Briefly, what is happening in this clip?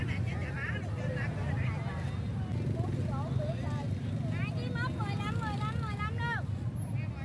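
Busy open-air produce market ambience: scattered voices of vendors and shoppers over a steady low rumble of engines.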